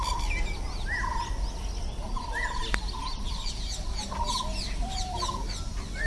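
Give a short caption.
Birds calling all around.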